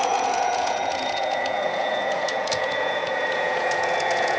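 Hornby Class 66 model locomotive's TXS sound decoder playing a Class 66 diesel engine running, through the model's small speaker, as the model approaches on the track. A steady engine hum with a thin high whine, and scattered light clicks.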